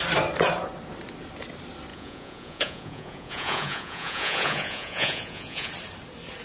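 Thin plastic bag crinkling and rustling as the apples inside are handled on a countertop, with one sharp knock about two and a half seconds in.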